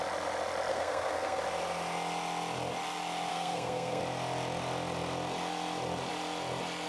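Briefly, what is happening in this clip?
Mafell P1CC jigsaw, with its 900 W universal motor, running and sawing through thick kitchen worktop: a steady motor whine under the rasp of the blade in the board.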